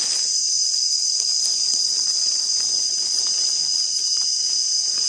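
Steady high-pitched chorus of insects, with faint rustling of dry leaves as the mushroom is handled.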